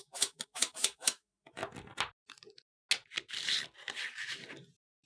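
Small magnetic metal balls clicking and rattling as strips of them snap together into a sheet, with a duller thump about one and a half seconds in.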